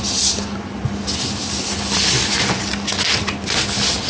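Sheets of paper rustling and being handled as a page is swapped, with a few sharp taps and clicks in the last second and a half.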